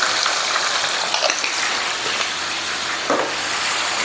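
Turmeric gravy boiling in a wok, a steady bubbling hiss, with a few quick clinks of utensils against the wok about one and a half seconds in and another short knock a little after three seconds.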